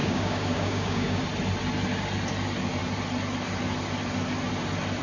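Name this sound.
washing machine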